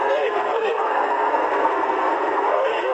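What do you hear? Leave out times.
Indistinct, unintelligible talking over a constant hiss, thin and narrow-sounding as if heard through a radio or a recording system's small speaker.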